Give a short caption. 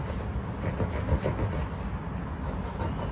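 Serrated bread knife sawing back and forth through a bagel, its teeth rasping on the crust.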